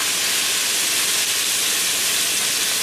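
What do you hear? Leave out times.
Beef short ribs searing in hot oil in a nonstick pot: a steady sizzle, with a few faint clicks as tongs move the ribs.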